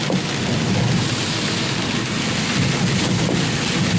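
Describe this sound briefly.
Heavy rain pattering on a car's windshield and roof, heard from inside the car, with many scattered drop ticks over a steady hiss and a low rumble underneath. The sound cuts out briefly a few times.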